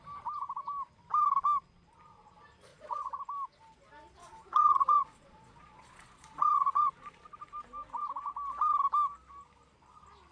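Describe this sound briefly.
Zebra dove (perkutut) cooing over and over.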